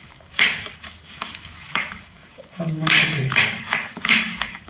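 Kitchen knife chopping nuts on a cutting board: about seven sharp taps of the blade against the board, irregularly spaced.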